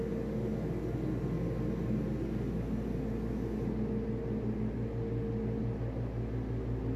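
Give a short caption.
2015 Cummins ISX15 inline-six diesel engine running at a steady speed during a test run: an even mechanical hum with a steady tone held over it, no revving.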